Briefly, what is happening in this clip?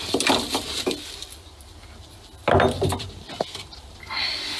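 Irregular knocking, scraping and rustling as someone moves about in the cramped wooden hull.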